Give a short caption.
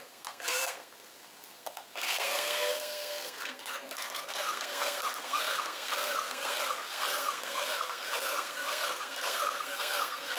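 WowWee Robosapien RS Media toy robot's small geared motors working as it moves.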